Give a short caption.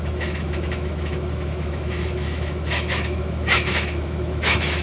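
Trampoline mat and springs taking landings as a gymnast cartwheels and flips.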